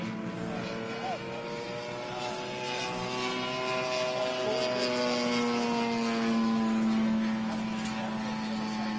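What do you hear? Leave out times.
Gasoline-engined radio-control Pitts Special model aircraft flying, its engine and propeller note rising and falling as it manoeuvres.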